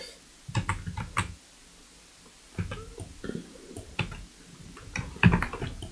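Computer keyboard keys and mouse buttons clicking faintly in short irregular clusters, as keyboard shortcuts are pressed and the mouse is clicked.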